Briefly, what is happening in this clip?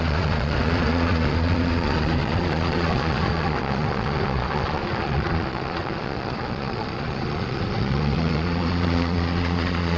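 A Capacity tandem-axle shunt truck's diesel engine running steadily as the truck is driven around.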